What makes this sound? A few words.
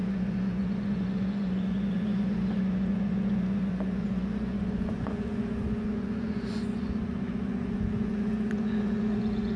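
motor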